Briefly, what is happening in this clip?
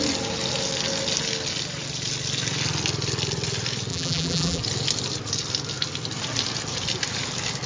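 A steady hum.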